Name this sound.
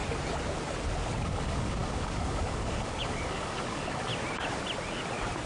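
ambience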